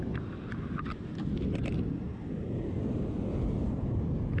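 Wind buffeting the microphone over the wash of breaking surf, a steady low rumble. Scattered light clicks run through the first two seconds, and a few more come near the end.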